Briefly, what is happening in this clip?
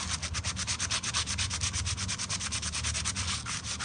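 Handheld electric router routing a recess in a wooden tray.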